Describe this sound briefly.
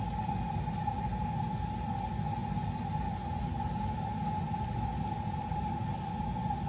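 Handheld rotary carving tool running steadily with a constant whine, its small burr cutting a pattern of round holes into a wood carving.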